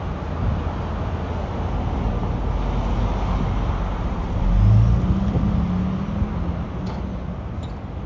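City street traffic noise: a low motor-vehicle engine rumble that swells to its loudest about four and a half seconds in, then eases off, with two light clicks near the end.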